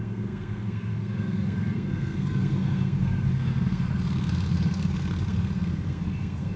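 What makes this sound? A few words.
crossing bell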